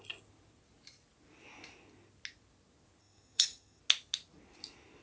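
Small clear plastic feed-tube parts of a gel blaster drum magazine clicking and tapping as they are handled, a handful of sharp clicks with the three loudest close together about three and a half seconds in, over faint handling noise.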